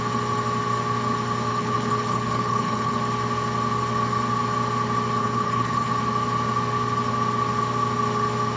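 Soft-bearing vertical balancing machine running its verification cycle with the rotor spinning: a steady electric hum with a higher whine over it, even in level.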